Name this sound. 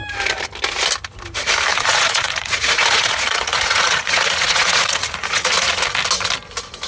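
snail shells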